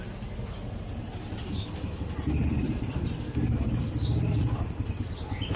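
An engine running with a rapid low pulse, growing louder about two and a half seconds in. A few brief, faint high bird chirps sound over it.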